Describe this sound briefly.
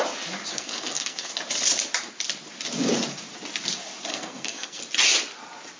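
Wrapping paper on a gift box being torn and crinkled by a small child's hands, in uneven noisy bursts.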